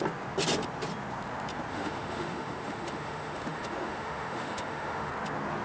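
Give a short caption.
A hard plastic 3D-printed part being handled, lifted and set down on a table.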